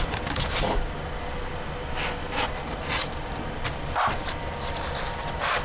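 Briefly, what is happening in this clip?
Paper pages of a magazine being handled.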